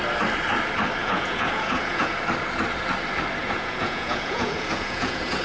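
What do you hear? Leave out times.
Steam train arriving slowly over station pointwork: a steady hiss of steam.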